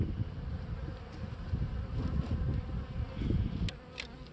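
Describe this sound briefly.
Honeybees buzzing around an open hive close to the microphone.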